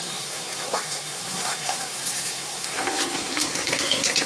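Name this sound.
wood boards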